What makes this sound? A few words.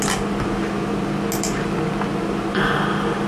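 computer keyboard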